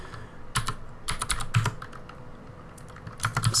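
Typing on a computer keyboard: quick, irregular runs of keystrokes with a short lull in the middle.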